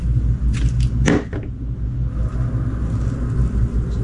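Small knife blade cutting through soft glitter-coated glycerin soap: one sharp slicing crack about a second in, with a few fainter scrapes around it, over a steady low rumble.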